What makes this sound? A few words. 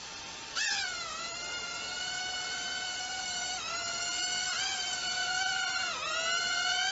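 quadcopter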